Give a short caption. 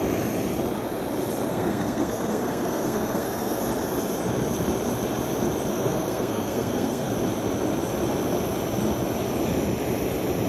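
Handheld gas-canister blowtorch burning with a steady rushing noise as its flame is played over solid ash wood to char the surface.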